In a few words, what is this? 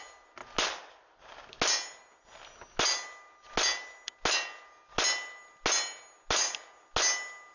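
gunshot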